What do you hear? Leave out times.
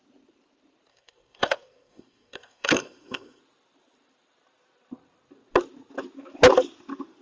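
Beekeeper's hive tool prying and knocking at wooden beehive boxes and frames: a handful of sharp wooden clacks and cracks with quiet between.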